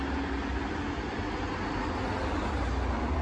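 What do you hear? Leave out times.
Electric commuter train pulling into a station over steady road-traffic noise.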